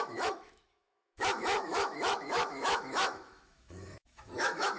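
A dog barking quickly, about four barks a second, in three runs broken by short silences, with a brief low thud just before the last run.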